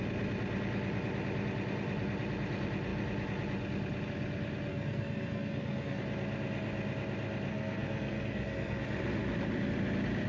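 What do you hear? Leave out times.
Mercedes-Benz Citaro city bus engine idling steadily while the bus stands at a stop.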